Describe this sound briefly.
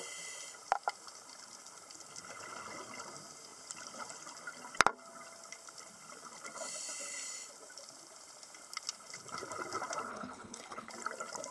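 Scuba breathing heard underwater through the camera housing.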